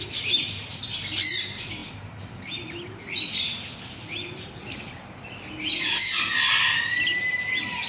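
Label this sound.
budgerigar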